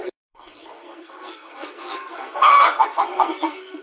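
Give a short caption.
Chickens clucking, with irregular small sounds.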